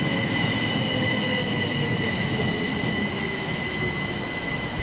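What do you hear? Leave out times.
First Capital Connect electric multiple unit passing along the platform, growing louder as it approaches and fading as it goes.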